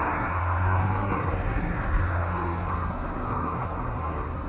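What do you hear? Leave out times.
Car engine and tyre noise heard from inside the cabin.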